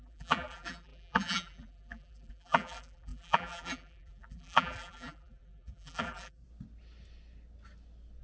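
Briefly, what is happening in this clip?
Kitchen knife slicing zucchini on a wooden cutting board.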